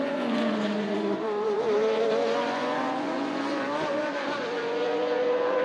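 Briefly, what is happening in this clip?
Racing car engine revving hard, its pitch climbing and dropping again and again as it accelerates and slows.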